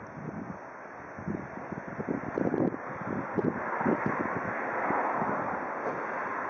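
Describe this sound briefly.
Outdoor ambience: a steady rush of background noise.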